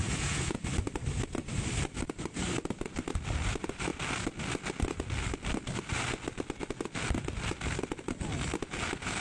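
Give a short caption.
Fireworks display: a steady low rumble of launches and bursts with a few wavering tones.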